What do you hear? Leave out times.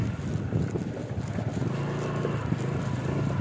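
Motorcycle engine running while being ridden, its note rising and falling with the throttle.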